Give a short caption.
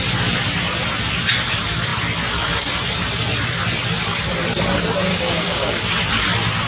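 A steady, high-pitched drone of insects in forest ambience, with a few short sharp chirps and squeaks.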